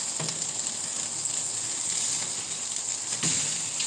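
Steaks and sausages sizzling on a charcoal grill: a steady high hiss with scattered pops and crackles.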